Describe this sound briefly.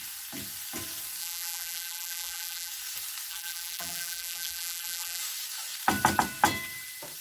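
Shredded cabbage, carrot and onion sizzling in a frying pan, stirred with a wooden spatula that scrapes and knocks against the pan.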